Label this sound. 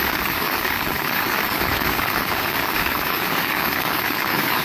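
rain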